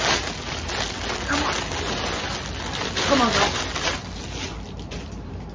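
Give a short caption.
Crinkly packaging rustling and crackling loudly without pause as a large plush toy is unwrapped and pulled out of it.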